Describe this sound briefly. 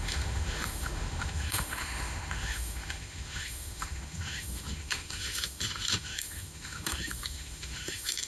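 A cat eating from its dish: faint, irregular small clicks and crunches of chewing.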